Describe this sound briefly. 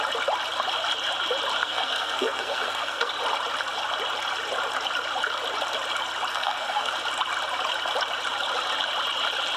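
Yellowstone River flowing: a steady rush of running water.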